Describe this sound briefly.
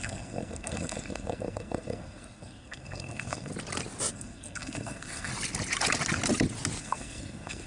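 French bulldogs splashing about in the shallow water of a plastic paddling pool, one mouthing at the water.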